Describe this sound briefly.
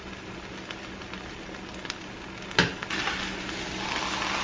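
Egg frittata sizzling in a nonstick frying pan, with a few sharp knocks of the pan.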